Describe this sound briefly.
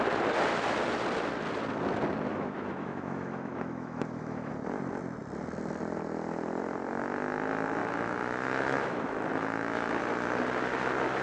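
Dirt bike engine running while riding, its pitch rising and falling with throttle and gear changes, over steady rushing noise.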